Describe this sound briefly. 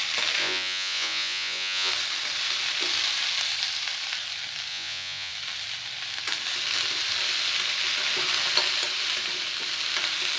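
Chopped radish and radish greens sizzling steadily in hot oil in a metal kadhai, while a spoon stirs them, scraping and knocking now and then against the pan.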